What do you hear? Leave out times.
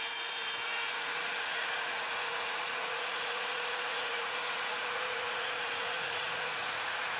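Handheld electric router running at full speed.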